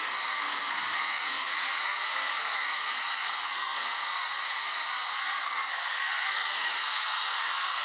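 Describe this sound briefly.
Steady hiss of steam from a small coal-fired vertical-boiler model steam locomotive standing in steam.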